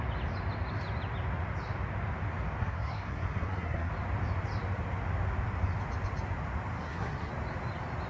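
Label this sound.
birds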